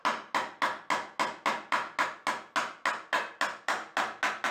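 Hammer striking a pale wooden joint in a fast, even series of blows, about three a second, to drive the tight-fitting pieces home. The blows stop just before the end.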